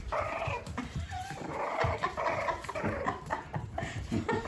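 French bulldog puppies yipping and squeaking in short bursts as they play.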